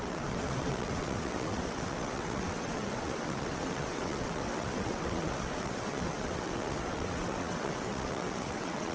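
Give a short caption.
Steady rushing of river water flowing over shallow rapids and a low weir.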